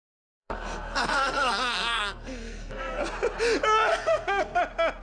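A man's theatrical villain's laugh, Lord Voldemort's cackle in a foreign-language dub, starting about a second in after silence and going on in rapid bursts of 'ha-ha'.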